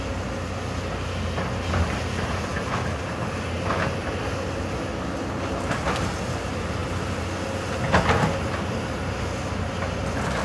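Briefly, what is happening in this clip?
Hyundai 220 crawler excavator running steadily while it digs into a hillside, its diesel engine a constant hum. Now and then there is a sharp clank or knock from the bucket and arm working.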